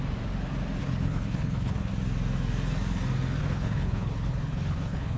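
Steady low rumble of outdoor city street noise.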